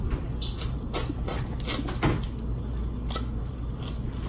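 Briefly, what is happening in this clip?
Close-up eating sounds.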